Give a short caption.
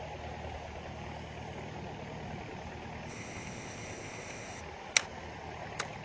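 Steady low hum of a distant engine.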